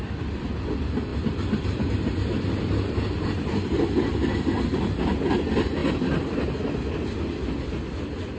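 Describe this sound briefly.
CSX freight train's cars rolling past continuously, steel wheels clattering over the rail joints.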